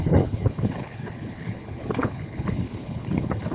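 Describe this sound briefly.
Honda Dio 50 cc two-stroke scooter engine, fitted with a new 670×18 variator belt and 7.5 g rollers. It is blipped in several short revs while standing.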